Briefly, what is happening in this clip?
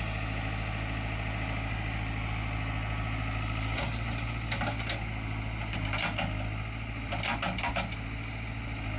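JCB 3DX backhoe loader's diesel engine running steadily as the backhoe arm digs a pit, with a few short knocks and clanks from the working bucket and arm scattered through.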